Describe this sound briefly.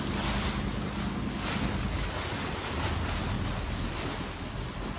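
Dive boat underway: the engine runs with a low steady hum while water rushes along the hull and wind buffets the microphone.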